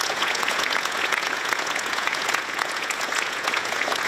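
Crowd applauding, many hands clapping in a dense, steady stream.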